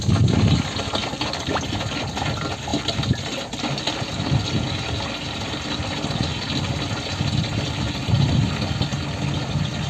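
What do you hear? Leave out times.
A steady stream of water gushing from a hose into the neck of a plastic jerry can, filling it. A 24 V DC water pump drives the flow.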